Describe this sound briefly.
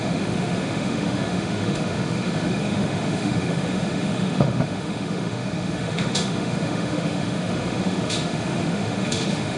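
Steady whir of a kitchen range-hood fan over a wok of stir-frying vegetables.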